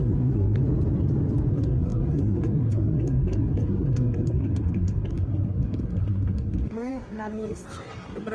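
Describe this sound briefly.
Steady low drone of a jet airliner's engines heard from inside the passenger cabin, with passengers' voices faintly in the background.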